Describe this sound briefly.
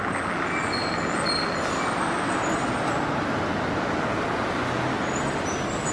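Steady city street traffic noise, a continuous wash of passing vehicles, with a few brief faint high-pitched tones over it.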